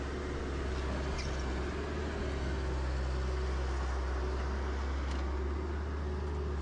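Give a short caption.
Heavy diesel excavator engine running steadily under load.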